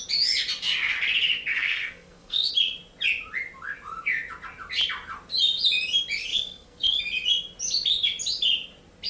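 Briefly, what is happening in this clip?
Asian pied starling (jalak suren) singing energetically and without pause: a varied stream of whistles, chattering runs and harsh notes, with short bursts of rapid clicking.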